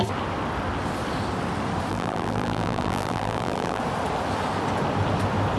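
A single click near the start, then a steady outdoor rushing noise with no distinct events.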